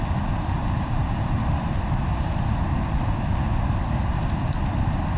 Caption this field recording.
places small mics on dried bushes. rain is starting and a dam not so far...